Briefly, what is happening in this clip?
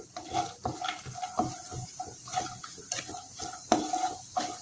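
Cashew nuts frying in ghee in a nonstick kadai and being stirred with a slotted spatula: a light sizzle.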